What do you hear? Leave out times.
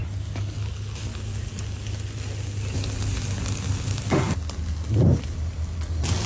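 Marinated meat skewers sizzling on a charcoal grill as more skewers are laid on the grate.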